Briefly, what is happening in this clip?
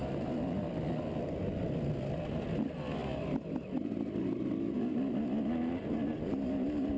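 Yamaha YZ250 two-stroke single-cylinder motocross engine, heard onboard while being ridden hard. It runs continuously and loudly, the revs rising and falling again and again as the throttle opens and closes and the gears change.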